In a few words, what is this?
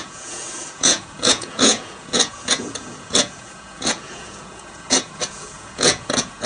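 palette knife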